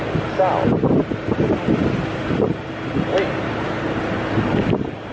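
Wind buffeting the microphone over road traffic, with indistinct speech; a steady low hum runs under it and stops about four and a half seconds in.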